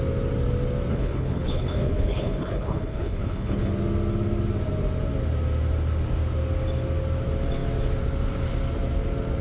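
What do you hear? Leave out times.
Interior of a 2008 New Flyer D40LFR city bus under way: its Cummins ISL diesel and Allison B400R automatic transmission running, with road and tyre rumble underneath.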